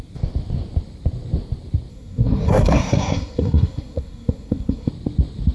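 Handling noise from a handheld camera being moved down close to the microphone: irregular low thuds and knocks, with a louder rustling scrape about two and a half seconds in.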